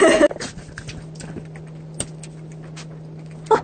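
A knife and fork cutting through lasagna on a plate: faint scattered clicks and scrapes of the cutlery on the plate, with one sharper clink a little over two seconds in.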